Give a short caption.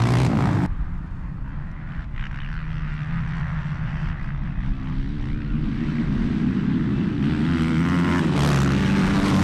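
Race ATV (sport quad) engines at high revs, rising and falling in pitch as the quads accelerate and pass. The engine sound changes abruptly several times.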